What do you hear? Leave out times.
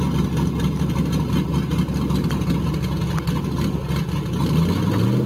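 LS-series V8 in a Datsun 280Z revving hard, its pitch rising and falling over and over as the car spins donuts with the rear tyres squealing.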